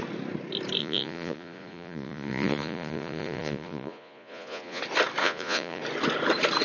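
ATV engine running while the machine rolls over a gravel dirt road, its plastic body rattling and scraping, heard from a camera mounted on the ATV. Near the middle the running sound drops away and the rest is mostly sharp rattles and clicks.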